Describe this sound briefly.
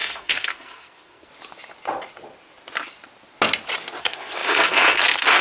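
Tupperware Quick Chef Pro hand-cranked food processor chopping cranberries.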